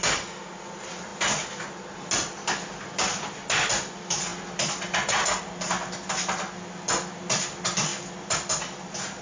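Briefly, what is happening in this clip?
Molten candle wax bubbling around high-voltage coil windings in a steel pan, crackling and popping irregularly as air works out of the windings, over a steady low hum.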